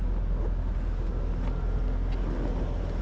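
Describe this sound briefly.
A Corvette's 5.7-liter LS1 V8 idling steadily, a constant low hum.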